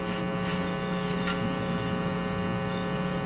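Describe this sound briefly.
Low, steady electrical mains hum made of several tones at once, with a few faint clicks, in an otherwise silent hall.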